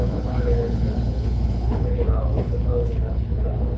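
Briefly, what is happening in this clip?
Hankyu commuter train running, heard inside the car: a steady low rumble of wheels on the rails with a faint hiss.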